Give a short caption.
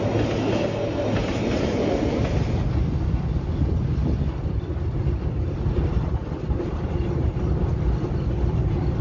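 Diesel freight train passing close by.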